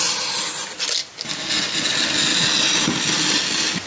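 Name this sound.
utility knife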